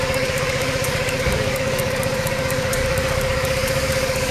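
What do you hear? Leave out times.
An engine running steadily with a constant whine held over it.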